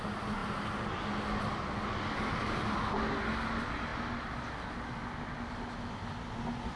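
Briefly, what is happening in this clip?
City street traffic: motor vehicles passing, with a steady low engine hum underneath.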